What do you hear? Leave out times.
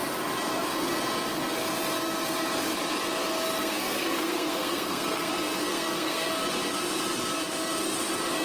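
Steady high-pitched turbine whine over a constant rush of air from a parked Airbus A319 jet on the apron.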